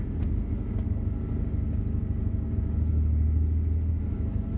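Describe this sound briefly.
Jeep engine running at low speed as the vehicle crawls along a rough, rutted dirt trail, a steady low rumble that rises and falls with the throttle.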